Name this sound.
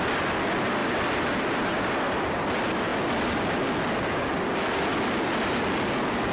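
roar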